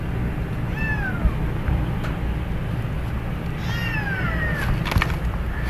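Kitten meowing twice: two high calls that each fall in pitch, the second one longer.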